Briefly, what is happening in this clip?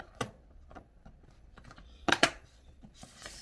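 Light taps and clicks of hands handling a plastic food container lined with kitchen paper.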